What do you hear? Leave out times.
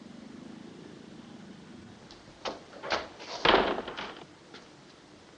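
A door being unlatched and opened: sharp clicks and knocks.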